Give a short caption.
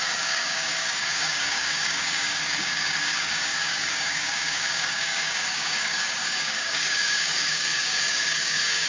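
Sawmill band saw running and cutting lengthwise through a timber block: a steady hiss with a thin high whine that holds even throughout.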